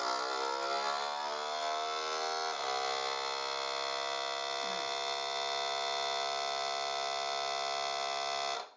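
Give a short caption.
Countertop vacuum sealer running through a sealing cycle.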